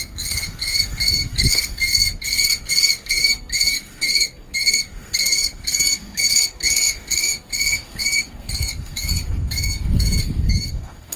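A bird of prey calling a long, even series of short, high, piping notes, about three a second, which stops shortly before the end. A low rumble sits under the last few calls.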